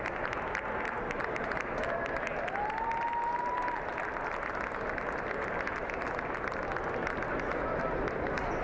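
Arena crowd applauding and chattering, with scattered hand claps that thin out after about halfway. A single drawn-out call rises in pitch about two and a half seconds in.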